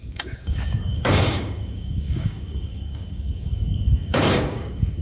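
Large SK85-steel cleaver chopping into a green tree branch: a light knock at the start, then two hard chops about three seconds apart.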